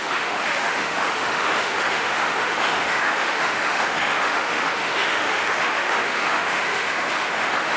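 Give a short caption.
Audience applauding.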